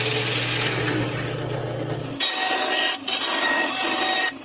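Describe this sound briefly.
A drill press running.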